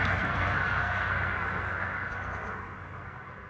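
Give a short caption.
High Speed Train with Class 43 diesel power cars running away into the distance: a low engine drone and rail rumble fading steadily away.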